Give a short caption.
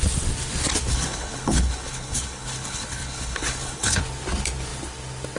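Hand-embroidery handling sounds: linen fabric rustling and a wooden embroidery hoop being turned and handled, with a few sharp clicks and soft knocks.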